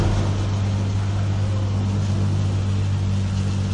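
A steady low hum with a strong, even low pitch over a constant hiss, unchanging throughout.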